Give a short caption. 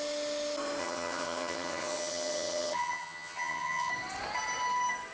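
Factory machinery running.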